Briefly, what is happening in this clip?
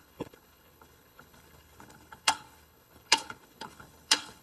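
A metal spatula stirring and fluffing cooked rice in a metal pressure cooker. Soft rustling and scraping.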